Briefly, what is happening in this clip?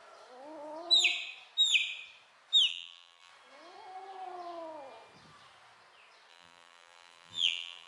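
A chick peeping loudly in quick runs of three or four high calls that each drop in pitch.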